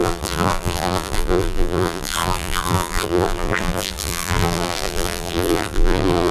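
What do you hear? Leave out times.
Close-miked crunching, biting and chewing of crisp sugar-coated pastries, with a dense run of crackles in an even chewing rhythm.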